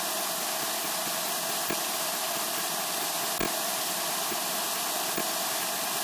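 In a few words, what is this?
noise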